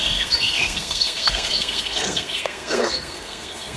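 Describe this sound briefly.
Small birds chirping and twittering, many short high calls overlapping throughout.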